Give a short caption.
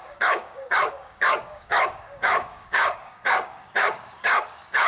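Dog barking at a helper in the hiding blind, the bark-and-hold of IGP protection work.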